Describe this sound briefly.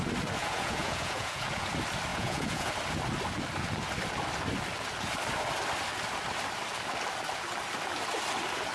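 Pangasius catfish in a feeding frenzy, a dense shoal thrashing and splashing at the surface of a pond as feed pellets are scattered. The water churns continuously.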